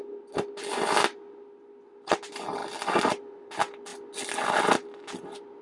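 Stick welding aluminium plate with aluminium electrodes: the arc crackles in three short bursts, each under a second, with sharp snaps in between as the rod is struck again, over a steady hum. The stop-start pattern is that of an arc that keeps going out and being re-struck.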